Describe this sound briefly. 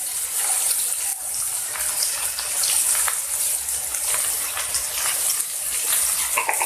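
Stir-fried vegetables sizzling steadily in an aluminium wok.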